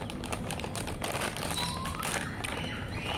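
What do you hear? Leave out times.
Crinkling of a metallized plastic chip packet being handled and opened, with many small crackles.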